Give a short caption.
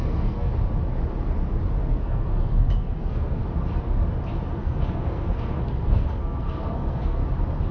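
A passenger ferry's engines running steadily under way: a continuous low rumble with a steady whine above it.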